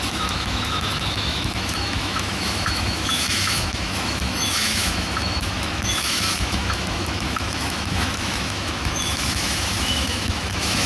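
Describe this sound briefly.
Hand embroidery: a needle and gold metallic thread drawn through taut fabric, giving a few short swishes among light ticks and taps, over a steady low hum.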